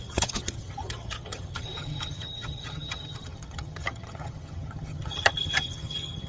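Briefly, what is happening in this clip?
Irregular clicks, taps and light rattles of hand tools and parts being handled: pliers and fingers working on the switch and fittings of a plastic mixer grinder body.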